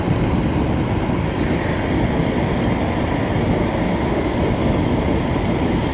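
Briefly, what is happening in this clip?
Propane weed-burner torch burning with a steady, loud low rumble as its flame is held into a pile of green brush.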